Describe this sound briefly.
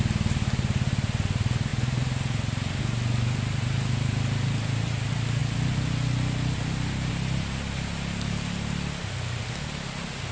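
Steady rushing hiss of rain and a flood-swollen river.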